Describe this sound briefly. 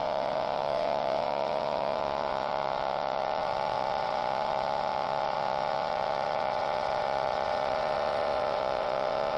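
Small portable electric air compressor running steadily, pumping up the air chamber of a PVC pneumatic spud gun: a loud, even hum with many overtones.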